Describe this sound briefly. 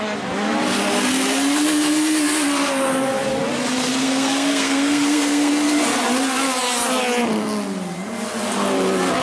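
Rallycross cars' engines revving hard, their pitch repeatedly climbing and falling as they change gear and lift off through the corners, with several cars passing in turn.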